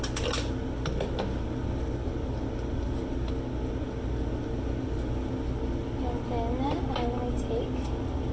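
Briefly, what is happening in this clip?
Steady hum of a Stago Start 4 coagulation analyzer and lab room, with a few sharp clicks.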